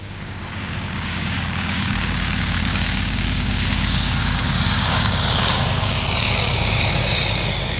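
A propeller aircraft engine running steadily. It swells up from quiet over the first couple of seconds, then holds level.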